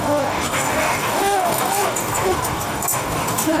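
A large dog whining in a few short, high-pitched whimpers that rise and fall, during play.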